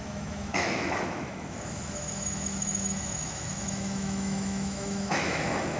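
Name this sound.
crane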